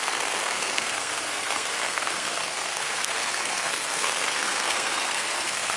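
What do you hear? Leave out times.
Swollen, muddy storm runoff rushing down a small mountain channel and gushing from an opening in the bank, mixed with steady heavy rain. The water sound is loud and continuous.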